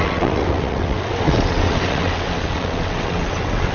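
Demolition excavator's diesel engine running steadily at a wrecking site, with a burst of crunching, clattering concrete debris at the start that dies away in the first half second.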